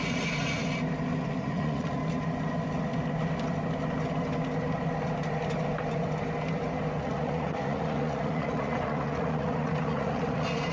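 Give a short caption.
A ride-on scale locomotive pushing a wedge snow plow through icy snow: a steady engine hum under scraping and rattling from the plow and cars on iced rails.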